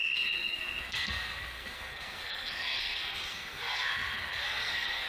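A referee's whistle blows one steady blast, the signal to serve, and about a second later comes the sharp smack of a hand striking a volleyball on the serve.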